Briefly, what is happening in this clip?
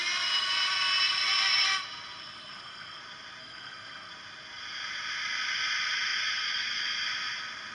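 Recorded steam-locomotive sounds from a Hornby model's sound decoder, played through its small speaker.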